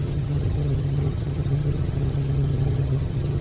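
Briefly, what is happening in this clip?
Car engine and tyre noise heard from inside the cabin while driving.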